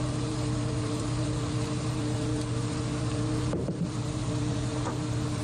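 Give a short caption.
Beef frying in a pan on a gas stove under a steady hum with constant low drone tones.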